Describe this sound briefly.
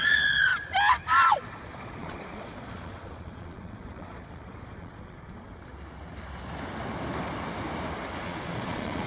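Shallow sea surf washing in and out in slow swells, with wind buffeting the microphone.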